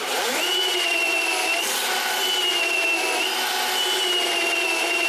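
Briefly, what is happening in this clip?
Milwaukee cordless sectional drain machine running, spinning 5/8-inch cable that is working at the blockage in the drain.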